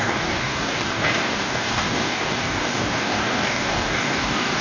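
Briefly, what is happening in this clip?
Steady rain falling on trees and corrugated metal sheet roofs, an even hiss throughout.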